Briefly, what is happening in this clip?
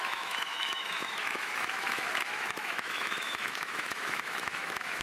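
Large audience applauding steadily, dense clapping with scattered high cheers and whoops.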